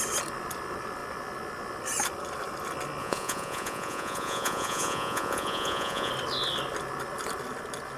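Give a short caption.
Roundhouse Dylan live steam model locomotive running light on garden railway track, with a steady hiss and scattered sharp clicks.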